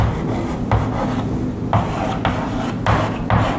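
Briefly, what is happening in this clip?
Chalk writing on a chalkboard: a series of faint, short taps and scratches as letters are written.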